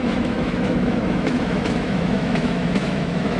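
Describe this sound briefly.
ČSD T458.1 diesel-electric locomotive running as it moves slowly past with a passenger coach, its engine note shifting in pitch, with wheels clicking over the rails.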